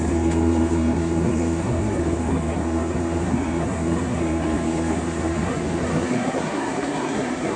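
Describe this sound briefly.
Small fishing boat's outboard motor running steadily at cruising speed: a constant engine drone with wind and rushing water mixed in.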